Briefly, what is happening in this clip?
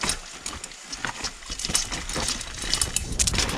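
Full-suspension downhill mountain bike rattling over rough dirt and rocks at speed.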